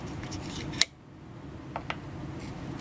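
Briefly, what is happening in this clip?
AA cells clicking against one another and against the wooden boards of a vise-held battery feeder as cells are drawn from the bottom and the stack drops down.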